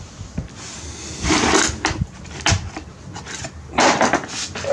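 Metal hand tools and parts clattering and clinking as they are picked up and handled. There are several separate rattles, the loudest about one and a half seconds in and again about four seconds in.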